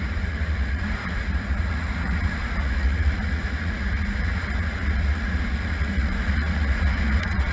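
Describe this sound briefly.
Kawasaki KLR650's single-cylinder four-stroke engine running at a steady cruise of about 50 mph, mixed with a constant rushing rumble, with a few faint ticks here and there.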